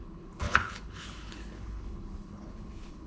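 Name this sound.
food preparation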